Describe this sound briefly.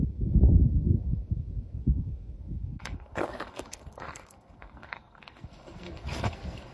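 Wind buffeting the camera microphone in uneven gusts of low rumble.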